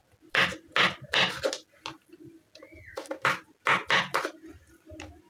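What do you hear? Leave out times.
Kitchen knife and hands on red onion on a bamboo cutting board.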